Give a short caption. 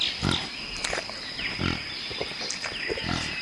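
Animal calls: many short, low sounds at an irregular pace, with higher squeaky calls among them, over a steady high-pitched tone.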